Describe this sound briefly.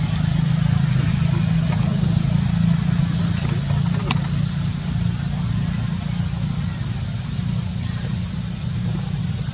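A constant high-pitched insect drone at one steady pitch.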